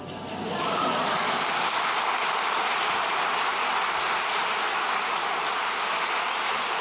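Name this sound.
applause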